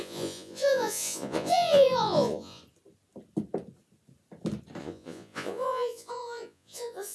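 A child's voice making wordless exclamations and drawn-out vocal noises, with a few light taps in a quieter stretch in the middle as plastic wrestling figures are handled in a toy ring.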